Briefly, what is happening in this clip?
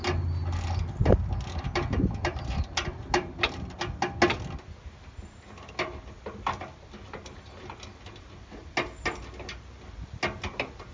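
Hand socket ratchet clicking in quick runs as bolts are worked loose under a car to take off the exhaust.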